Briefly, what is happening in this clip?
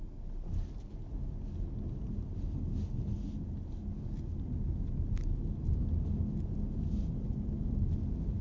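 Car driving along a highway: a steady low rumble of road and engine noise.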